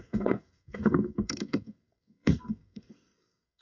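Handling noises as a USB cable is plugged back into an Arduino Uno board: a run of small clicks and knocks in the first two seconds, and one sharper knock about two and a half seconds in.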